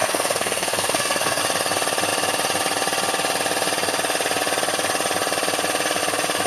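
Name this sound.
air compressor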